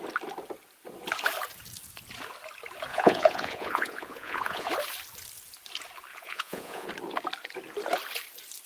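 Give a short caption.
Solo canoe being paddled.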